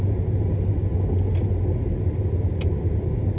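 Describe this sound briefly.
Steady low rumble of a car's engine and tyres on the road, heard from inside the cabin while driving at an even speed, with a few faint ticks.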